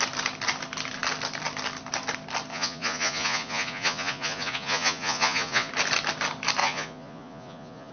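Small plastic spice sachet of ground black pepper crinkling as it is squeezed and shaken over the bowl: a dense run of quick crackly clicks that stops about seven seconds in.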